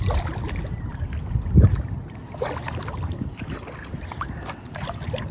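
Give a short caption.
Water splashing and sloshing around an inflatable kayak being paddled, with irregular paddle strokes over a low rumble.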